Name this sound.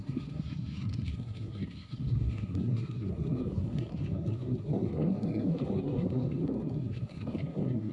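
bicycle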